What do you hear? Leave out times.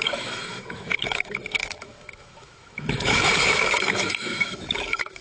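Scuba regulator heard underwater.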